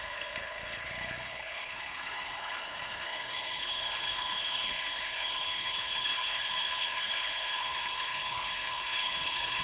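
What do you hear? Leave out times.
MJX F45 RC helicopter's electric motor and rotor whining, heard from a camera strapped to its body.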